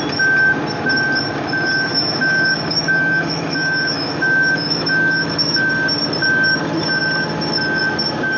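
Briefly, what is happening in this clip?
Wirtgen cold milling machine running under load, its engine and cutting drum making a loud, steady grinding as it mills asphalt.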